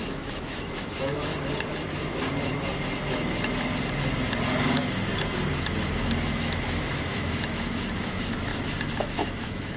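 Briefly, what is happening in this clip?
Wooden rolling pin rolling back and forth over poori dough on a flour-dusted board, a steady rubbing rasp with a fast, even run of light ticks.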